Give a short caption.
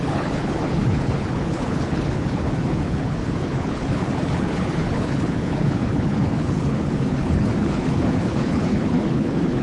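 Intrepid powerboat running fast past, its hull rushing through the water with a steady spray noise.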